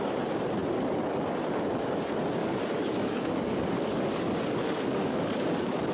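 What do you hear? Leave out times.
Mountain waterfall: white water rushing over a rock lip heard up close, a loud, steady, dense rush.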